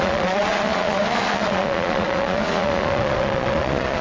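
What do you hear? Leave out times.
Motor of a radio-controlled aircraft heard from its onboard camera, with air rushing past.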